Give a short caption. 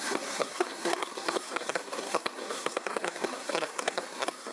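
Fireworks barrage: many aerial shells bursting together into white crackling stars.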